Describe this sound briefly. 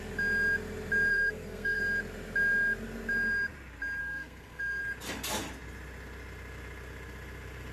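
Genie GTH telehandler reversing.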